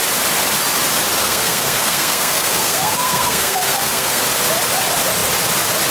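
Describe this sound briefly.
A curtain waterfall pouring down a stone-block wall into a pool: a steady, loud rush of falling and splashing water.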